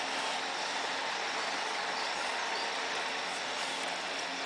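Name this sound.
background noise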